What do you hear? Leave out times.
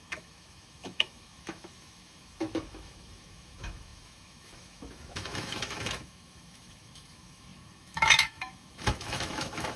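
Scattered clicks, taps and short rustles of kitchen handling as cooking oil is drizzled into a frying pan and raw shrimp are set down in it.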